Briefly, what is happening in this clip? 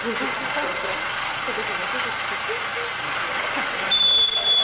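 Toy steam engine charged with liquid nitrogen, its boiler hissing as the boiling nitrogen vents.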